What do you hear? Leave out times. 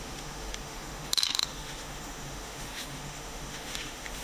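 Scattered light clicks and taps over a faint steady hiss.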